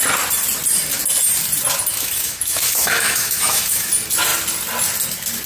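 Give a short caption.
A dog jumping and scrabbling on a hard floor, its claws clicking and skittering.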